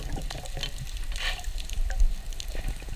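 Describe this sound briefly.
Underwater ambience heard through a camera housing: a low rumble with scattered small clicks and crackles.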